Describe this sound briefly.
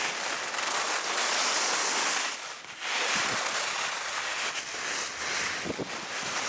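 Skis hissing and scraping over packed snow, with wind rushing over the action camera's microphone during a downhill ski run.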